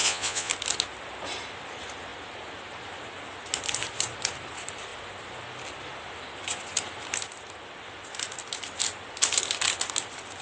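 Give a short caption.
Small clear plastic packets crinkling as they are handled, in several short clusters of crackles with quieter gaps between.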